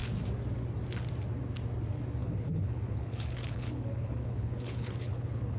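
Short, soft rustles of things being handled, coming every second or so, over a steady low hum, with one dull thump about two and a half seconds in.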